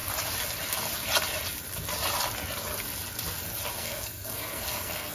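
A spatula scraping and patting a thick lentil paste around a nonstick wok as it roasts in butter, in soft, irregular strokes.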